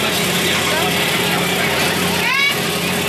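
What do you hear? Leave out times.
Steady machinery hum and rush inside a food truck's kitchen.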